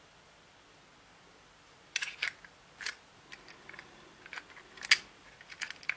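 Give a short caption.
Sharp plastic clicks and light taps of the pinch-type lens caps on a Zeiss Touit 2.8/50M macro lens being taken off and fitted while the lens is turned in the hands.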